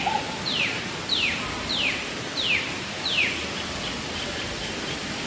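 A bird calling a clear whistled note that slides downward, repeated about six times at an even pace of a little under two a second, then stopping about three and a half seconds in. Faint outdoor background.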